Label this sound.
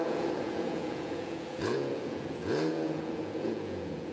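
car engine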